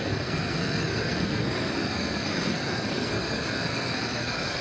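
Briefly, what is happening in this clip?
Boeing 737-800's CFM56-7B turbofan engines at climb thrust just after takeoff: a steady rumble, slowly fading as the airliner climbs away.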